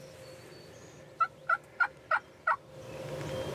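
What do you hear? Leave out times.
Wild turkey yelping.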